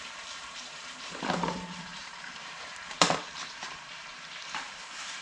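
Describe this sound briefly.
Sliced onions, carrots and potatoes sizzling as they are tipped into a hot Dutch oven around a freshly seared chuck roast, with a few clinks and knocks.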